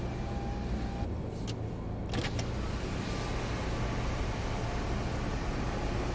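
Passenger car running at low speed, heard from inside the cabin: a steady low engine and road hum.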